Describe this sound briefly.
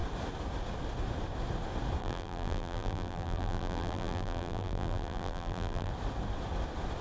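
Steady road noise of a car being driven: engine and tyres with a deep, even low rumble.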